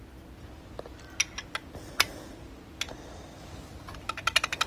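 A few light clicks as a black enamelled metal Schmincke Horadam travel palette and its clip-on water tank are handled. About three and a half seconds in, a rapid rattle of sharp clicks begins as the palette is shaken and the loose, wobbly water tank knocks against it, a sign that the tank does not seat properly.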